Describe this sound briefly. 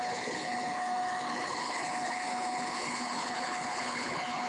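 Corded electric leaf blower running steadily: a motor-and-fan whine over a continuous rush of air.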